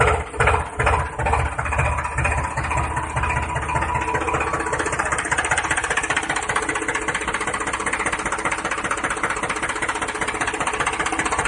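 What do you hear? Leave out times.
Tractor engine starting up.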